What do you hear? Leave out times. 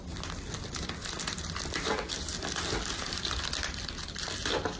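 Honeycomb kraft wrapping paper rustling and crinkling as it is wrapped around a small parcel and tied with ribbon, in irregular handling noises with a few louder crackles.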